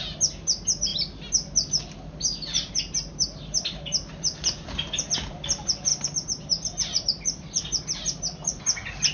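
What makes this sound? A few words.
bird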